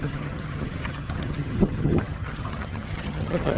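Bicycle riding noise on a sandy dirt track: tyre rolling noise and low wind rumble on the microphone, with occasional light clicks from the bike. A short voiced sound comes about halfway through.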